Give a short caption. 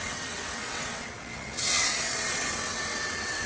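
Bench polishing machine's motor whining steadily while a metal motorcycle muffler is pressed against its spinning abrasive wheel, making a loud hissing rasp.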